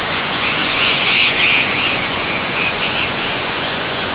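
Steady hiss of light rain over a lake, with a few faint high-pitched animal calls about a second in and again near three seconds.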